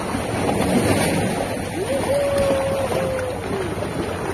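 Sea surf washing against the shoreline rocks, swelling and ebbing. Partway through, a faint thin tone rises, holds for about two seconds and falls away.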